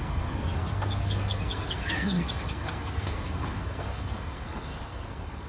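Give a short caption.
Outdoor ambience: birds chirping.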